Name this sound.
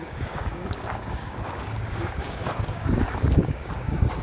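wind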